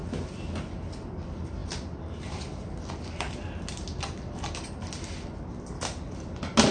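Hands working a cardboard mailer and its plastic wrap: scattered clicks, scrapes and crinkles as scissors cut through the cardboard and tape, with one louder knock shortly before the end.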